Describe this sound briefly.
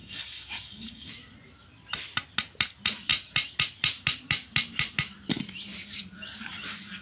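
Small wooden stake being knocked into the ground with a machete.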